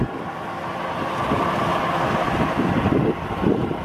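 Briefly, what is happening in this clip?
Maxxi Bimo Xtreme 2.0 rice combine harvester running steadily while harvesting, its engine and threshing machinery together.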